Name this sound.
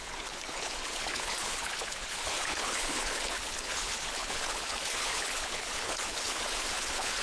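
car splashing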